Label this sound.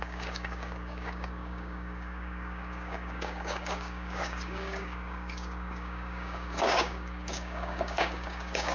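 shrink wrap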